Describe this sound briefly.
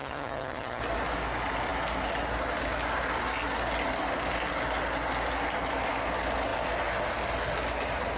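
Toy electric train running steadily around its track: a continuous motor hum and the whirr of small wheels rolling on the rails.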